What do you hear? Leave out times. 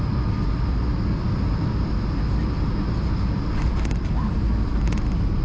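Cabin noise inside an Airbus A220 landing: a steady roar of Pratt & Whitney PW1500G geared turbofans and airflow.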